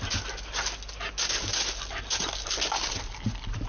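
Two dogs panting at feeding time, with short crunching sounds from gravel and dry kibble in a steel bowl, loudest in a couple of clusters in the middle.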